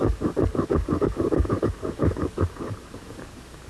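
Quick, uneven scratchy scraping and rustling strokes, several a second, from dry tinder being worked by hand; they die down about three seconds in.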